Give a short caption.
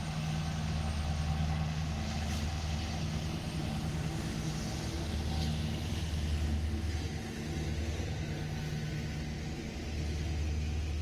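Two CC 204 diesel-electric locomotives in double traction running past under power.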